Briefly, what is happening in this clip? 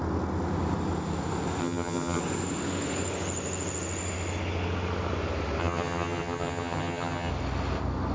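Heavy diesel trucks climbing a steep grade, their engines running under load in low gear as they pass one after another.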